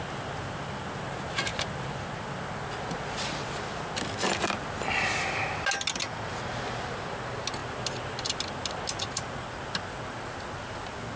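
Metal clinks and ticks of a combination wrench on the controller's mounting bolts and bracket as they are tightened. Scattered, with the loudest clink about six seconds in and a quick run of small clicks after it.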